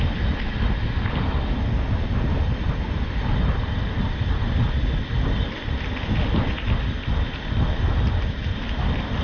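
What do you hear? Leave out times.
Wind buffeting the microphone, with the rumble of moving over a rough track: a loud, fluctuating low noise.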